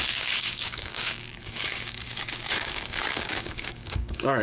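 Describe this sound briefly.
Foil trading-card pack wrappers being torn open and crumpled by hand, crackling in irregular bursts.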